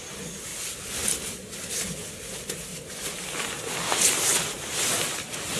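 Fabric rustling and swishing in an irregular run of short bursts as a sleeping bag is handled and pushed into a bivy bag.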